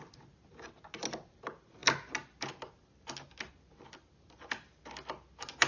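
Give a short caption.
Through-the-lock entry: a flat steel key tool clicking and scraping against the metal parts inside a mortise lock while the deadbolt and slam-latch are worked back. Irregular sharp clicks and clacks, some loud, with a low steady hum under the first part.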